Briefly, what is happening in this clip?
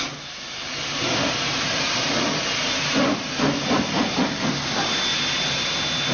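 SNCF 141R 2-8-2 steam locomotive pulling away: first a steady hiss of steam.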